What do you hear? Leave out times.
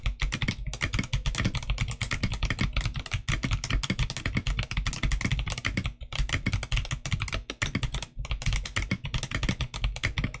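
Stock Machenike K500F mechanical keyboard with tactile switches and translucent polycarbonate keycaps, typed on fast in a dense, continuous run of keystroke clacks.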